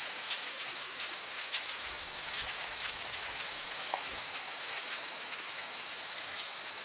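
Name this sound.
wind chime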